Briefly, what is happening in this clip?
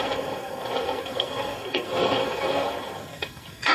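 Metal palette knife spreading and smoothing Italian meringue over a cake: a soft, uneven scraping smear.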